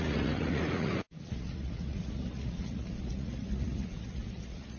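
Steady wash of heavy rain and water on a flooded street, with a deep rumble underneath. It breaks off sharply about a second in, then resumes as a slightly quieter wash of the same kind.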